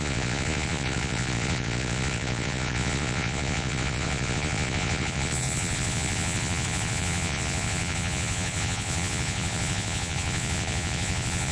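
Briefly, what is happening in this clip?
Band sawmill running steadily, its blade sawing lengthwise through a teak log over the constant hum of the mill's drive.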